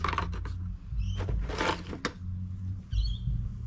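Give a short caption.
Hands breaking apart the root ball of a Satsuki azalea: crumbly potting soil crackling and rustling, roots tearing loose, and clods falling onto a plastic saucer, in an irregular run of small cracks and clicks.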